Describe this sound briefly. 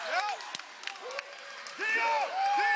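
A basketball dribbling and bouncing on a hardwood gym floor during game play, with sneakers squeaking, all echoing in a large gym.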